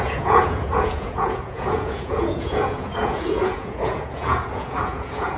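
Large black Presa Canario panting with its mouth open, soft short breaths about twice a second.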